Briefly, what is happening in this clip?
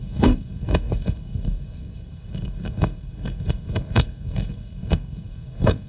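A kerosene lamp's wick sputtering as its flame dies down.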